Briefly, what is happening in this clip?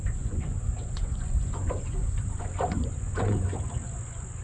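Wind rumbling on the microphone in an open aluminium dinghy, over a steady high-pitched hiss, with scattered small clicks and knocks as a bream is reeled in on a rod and swung aboard.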